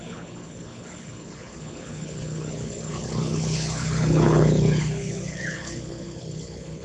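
A motor engine passing by, with a low steady hum that grows louder to a peak about four and a half seconds in, then fades away over the next second or two.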